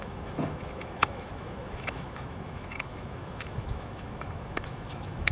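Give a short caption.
Folding knife blade paring small chips from a wooden stick while trimming a square notch toward its stop cuts.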